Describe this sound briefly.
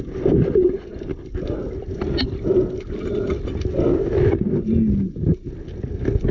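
Muffled rushing water and movement picked up by a camera underwater, with scattered clicks and knocks.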